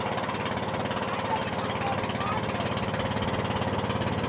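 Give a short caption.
Outrigger boat's engine running loud and steady under way, with a fast, even chugging beat.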